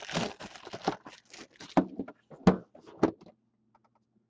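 A metal hockey card tin being unwrapped and its lid worked off by hand: a quick run of crinkles, scrapes and sharp clicks, stopping after about three and a half seconds.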